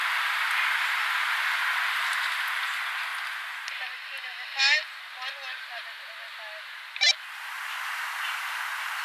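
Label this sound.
ambient noise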